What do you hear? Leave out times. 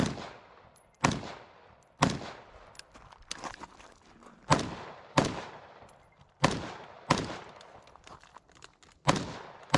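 Gunshots from a competitor shooting a 3-gun match stage.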